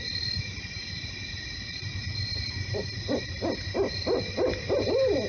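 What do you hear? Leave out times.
Barred owl calling.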